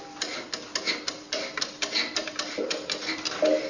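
Irregular metallic clicking and ticking, a few clicks a second, as a screwdriver turns a threaded adjuster into the draft link spring housing of a Ferguson FE35 tractor.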